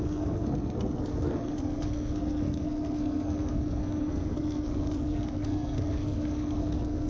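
Fishing boat's engine running with a steady hum and rumble, under the rush of water and scattered light clicks and taps.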